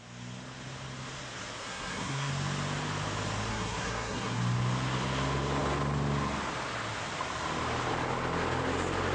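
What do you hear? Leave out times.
Scania NextGen S500 truck with an open, straight-through exhaust pulling away and accelerating past, its engine note rising and changing in steps as it moves through the gears, loud and close as the tractor and trailer pass.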